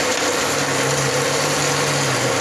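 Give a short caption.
Onion-tomato masala sizzling steadily as it fries in oil in a nonstick kadai while being stirred with a silicone spatula, with a few light clicks of the spatula against the pan. This is the masala being fried (bhuna) with pav bhaji masala until it releases its oil.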